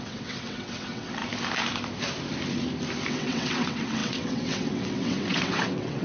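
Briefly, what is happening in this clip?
A motor running steadily, its low hum wavering slightly in pitch, with several sharp clicks over it.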